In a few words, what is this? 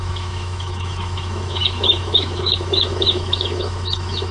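osprey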